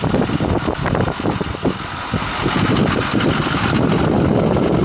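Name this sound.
diesel engine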